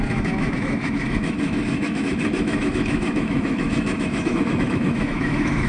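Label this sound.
outboard motor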